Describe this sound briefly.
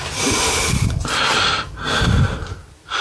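A person's breathing close to the microphone: several noisy breaths in and out through the nose.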